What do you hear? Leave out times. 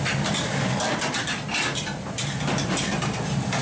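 Egg fried rice being stir-fried in steel woks: metal spatulas and ladles repeatedly scraping and clanking against the pans over a continuous sizzle, with a steady low hum underneath.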